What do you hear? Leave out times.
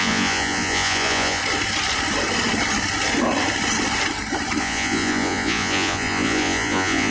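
Engine-driven concrete mixer running with a steady deep engine hum.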